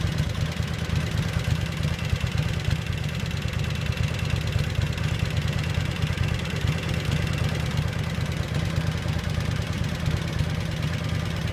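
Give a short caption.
1948 Harley-Davidson Panhead's V-twin engine idling steadily, a fast, even run of exhaust pulses.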